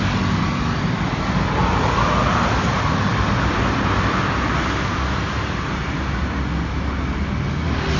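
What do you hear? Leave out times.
City street traffic: a steady roar of road noise as several vehicles pass one after another, each swelling and fading.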